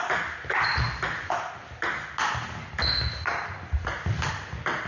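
Table tennis rally: the ball clicks off the bats and bounces on the table, two to three sharp knocks a second, some with a short high ring. One bat is faced with Sauer & Tröger Monkey long-pimple rubber (0.6 mm sponge).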